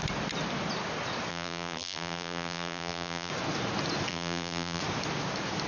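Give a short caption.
Dogs moving and nosing through tall grass and heather: scattered rustles and light ticks over a steady hiss.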